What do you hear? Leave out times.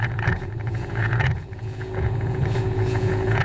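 Bass boat's outboard motor running at speed over choppy water, with rushing wind and spray noise over a steady engine tone. The sound dips briefly several times.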